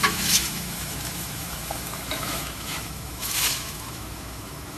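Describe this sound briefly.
A pot of salted water boiling on a gas burner, with a few bursts of leafy rustling as handfuls of sweet potato leaves are pushed into it to blanch.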